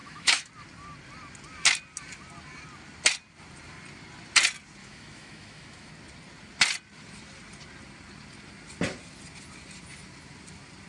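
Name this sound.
knife chopping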